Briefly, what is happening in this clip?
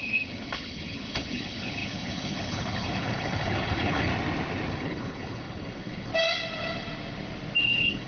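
A train approaching and passing.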